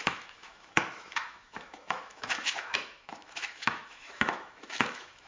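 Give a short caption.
Basketball dribbled on a paved driveway.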